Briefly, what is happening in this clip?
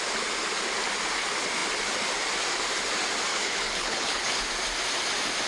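Waterfall of about 10 m dropping into a plunge pool: a steady rush of falling water that does not change.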